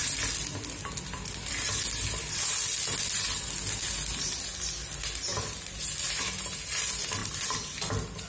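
Diced onion sizzling as it fries in oil in a stainless steel pot, with a wooden spatula stirring and scraping against the pot. The sizzle swells loudest about two and a half seconds in.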